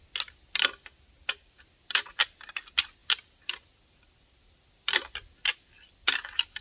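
A pair of deer antlers clacked and ground together in several bursts of sharp, irregular clicks, with a short pause about midway. It is a whitetail rattling call, imitating bucks sparring.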